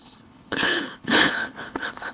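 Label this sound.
cricket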